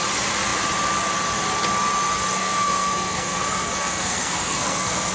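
Large farm tractor's diesel engine running hard under load, pulling the sled down the track, with a steady high whine over the engine noise for the first few seconds.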